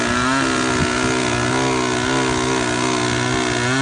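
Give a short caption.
Gasoline chainsaw running.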